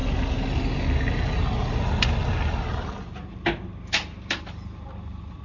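Steady engine drone with low rumble for about three seconds, then it drops away, leaving a quieter background broken by four or five sharp clicks or knocks.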